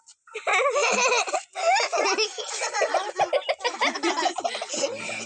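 People laughing heartily, starting about half a second in.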